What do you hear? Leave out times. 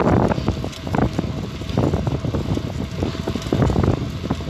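Wind buffeting the microphone of a camera riding on a moving bicycle, in uneven gusts, over the bike's road noise.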